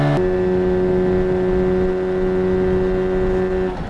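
Jon boat's outboard motor running under way; about half a second in its note changes abruptly to a lower, weaker hum, and near the end the engine stops, leaving wind and water noise. This is the motor cutting out, after it had just about cut off moments before.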